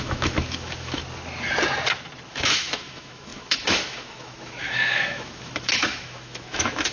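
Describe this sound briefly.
A metal camper window frame being worked loose from its sticky sealant by hand: irregular sharp clicks and knocks of the frame against the camper wall, with a few short scraping passes.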